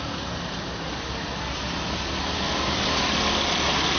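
Steady low rumble of a vehicle engine running, growing louder with a rising hiss about three seconds in.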